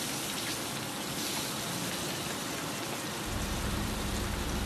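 Chicken leg quarters deep-frying in hot oil in a frying pan: a steady sizzle.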